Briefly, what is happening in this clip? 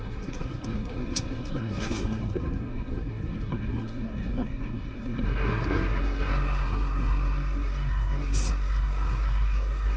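Chenglong 375 truck running on the road, heard from inside the cab: a steady engine and road drone with a higher tonal hum.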